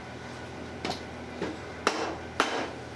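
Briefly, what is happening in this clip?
Hammer tapping a new ball bearing down onto an electric motor's armature shaft, a shrink fit with the bearing warmed and the armature chilled. About nine sharp, irregularly spaced knocks.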